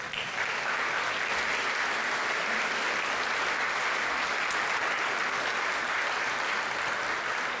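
Audience applauding, rising a moment in and holding steady, easing a little near the end.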